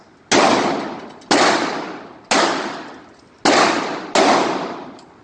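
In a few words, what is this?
pistol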